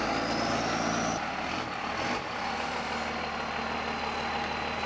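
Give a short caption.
Pickup truck engine running at low speed as it tows a loaded car trailer and manoeuvres it into place, a steady engine sound with road and tyre noise.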